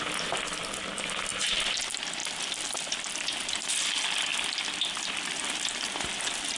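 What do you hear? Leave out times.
Minced-pork meatballs deep-frying in hot oil in an iron wok: a steady sizzle full of small crackles and pops.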